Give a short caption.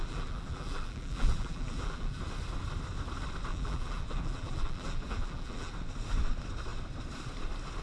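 Wind buffeting the microphone and water rushing under a kneeboard towed at speed through a boat's wake, with irregular louder low gusts.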